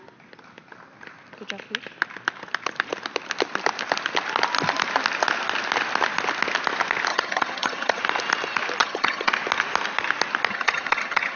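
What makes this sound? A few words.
clapping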